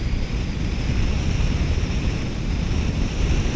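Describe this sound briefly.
Wind rushing over the microphone of an MD-80 camera riding on an RC glider in flight: a steady rush.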